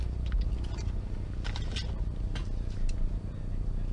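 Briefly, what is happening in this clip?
Hands handling small craft supplies (pen, paper squares, sewing scissors) on a tabletop.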